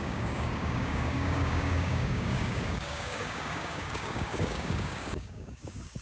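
Motorcycle and scooter engines running amid street traffic. The sound drops abruptly about two and a half seconds in and again near the end, leaving a quieter street background.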